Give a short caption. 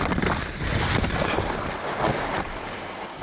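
Skis scraping and chattering over packed snow.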